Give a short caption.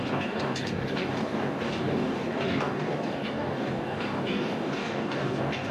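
Airplane carousel ride spinning, with a steady motor hum under continuous rattling and clacking from the ride.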